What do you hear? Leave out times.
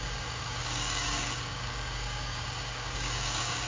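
Electric drill spinning a flex hone in an engine cylinder bore, stroked up and down to cut a cross-hatch in the cylinder wall.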